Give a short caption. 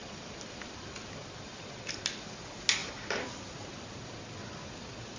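Handful of short sharp clicks and taps from coloured pens being put down and picked up on a tabletop, about six of them.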